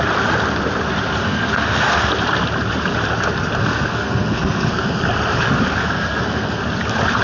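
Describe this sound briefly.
Sea water lapping and splashing against the hull of a small motorboat, with wind buffeting the microphone; a few louder splashes come and go.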